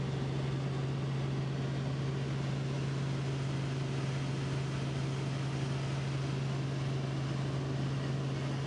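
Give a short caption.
Helicopter in flight heard from inside the cabin: a loud, steady drone of engine and rotors with a strong low hum.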